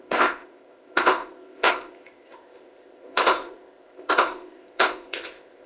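A hammer striking a steel nail set to sink nails below the surface of a pine butt joint: seven sharp taps, three, then a pause of about a second and a half, then four, the last two close together.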